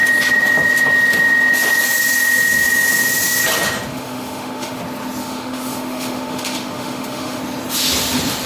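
Stockholm Metro C14 car standing at a platform: a steady high door-signal tone sounds for about four seconds over a hiss and stops with a knock as the sliding doors work. A steady low hum from the car runs throughout, and a short hiss comes near the end.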